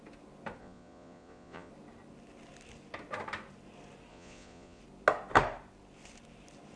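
A kitchen knife cutting zucchini slices in half on a chopping board: a few light taps and clicks, then two sharp knocks of the blade on the board about five seconds in.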